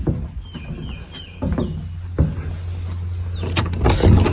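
Footsteps and handling knocks on a wooden porch, then a cabin's front door being unlatched and opened, with loud clattering knocks about four seconds in. A bird chirps faintly about a second in.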